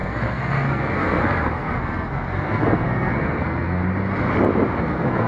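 Wind rushing over a helmet camera's microphone while cycling, over a low hum of car engines in the surrounding traffic.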